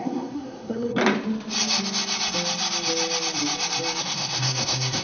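Sesame seeds swishing and rasping in a nonstick frying pan as the pan is shaken back and forth on the burner while they dry-toast. A single knock comes about a second in, then the shaking starts in a fast, even rhythm of about five strokes a second.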